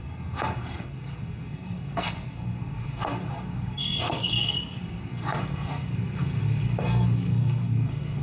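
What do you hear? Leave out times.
Kitchen knife chopping raw potato into sticks on a plastic cutting board.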